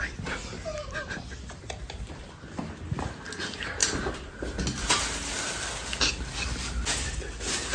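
Black plastic bag being handled, rustling and crinkling in sharp bursts that grow busier about halfway through as it is opened.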